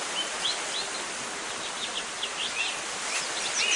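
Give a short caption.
Outdoor ambience: scattered bird chirps and short trills over a steady hiss.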